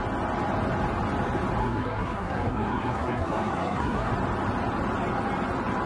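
Steady outdoor street noise picked up by a camcorder microphone: a continuous wash of city traffic and wind on the mic, with no distinct events.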